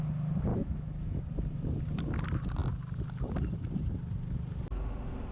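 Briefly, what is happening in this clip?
Tractor pulling a John Deere corn planter through a field.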